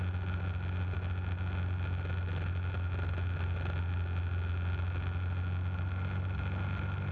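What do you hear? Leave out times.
Bullit Hunt 125 cc motorcycle's single-cylinder engine running steadily at cruising speed, picked up close by a camera mounted on the front of the bike.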